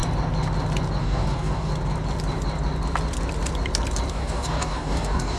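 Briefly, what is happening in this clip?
Fishing boat's engine running steadily with a low drone, while hose water splashes and pours over plastic baskets of fish on the deck, with scattered sharper splashes and knocks.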